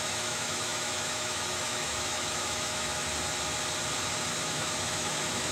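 Steady whooshing background noise, like a fan running, with a faint steady hum in it.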